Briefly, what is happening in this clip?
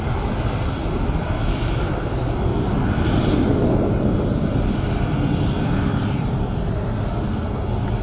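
Fighter jet's engines as it climbs away after takeoff.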